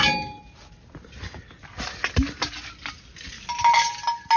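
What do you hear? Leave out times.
A stainless-steel kettle is handled on a metal wood stove, giving sharp metallic clinks and knocks.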